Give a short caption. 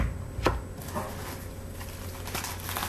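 Plastic bubble wrap crinkling and crackling in irregular sharp bursts as a packed item is pulled out and handled.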